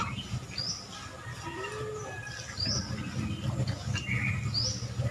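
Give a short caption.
Small birds chirping.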